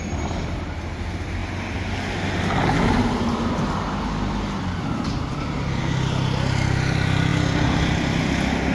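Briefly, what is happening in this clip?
Road traffic: motor vehicle engines running and passing.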